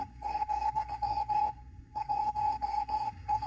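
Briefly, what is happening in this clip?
Morse code (CW) signal received by a (tr)uSDX QRP transceiver on the 40-metre band: a single beeping tone of about 800 Hz keyed on and off in dits and dahs, over faint band hiss.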